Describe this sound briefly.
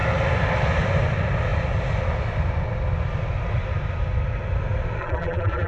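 Jet airliner engines running loud, with several whining tones that slowly shift in pitch over a steady rush.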